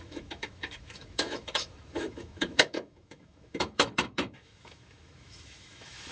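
Hand tools clicking and knocking on metal under a car while the transmission crossmember bolts are worked loose. The clicks are irregular and sharp, with a few louder knocks in the middle, and it goes quieter near the end.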